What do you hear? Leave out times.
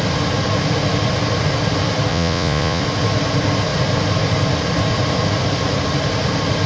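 Steady rushing noise, heaviest low down, from a lidded pan of spiced curry gravy simmering on an induction hob, with the hob's cooling fan running under it.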